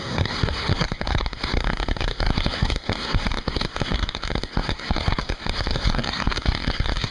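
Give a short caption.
Several TNT Star Voyager ground fountains spraying at once.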